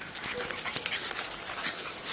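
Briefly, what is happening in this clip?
Small dog playing rough with a cat: quick, irregular scuffling and rustling.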